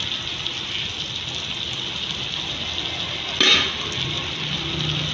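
Beaten eggs and chopped tomatoes sizzling in a frying pan, a steady hiss, with one sharp clack about two-thirds of the way through.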